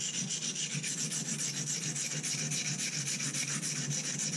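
Steel knife blade of a Victorinox Tinker Swiss Army knife being rubbed back and forth on an oil sharpening stone, in quick, even scraping strokes. The steady gritty scrape is the sign of the stone cutting the steel, here reshaping the edge to raise a burr.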